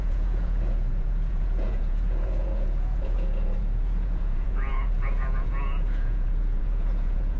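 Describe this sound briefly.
Steady low rumble of wind and water on open water, heard from aboard a boat.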